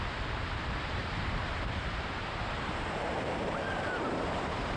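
Small surf waves breaking and washing up a sandy beach, a steady wash, with wind rumbling on the microphone.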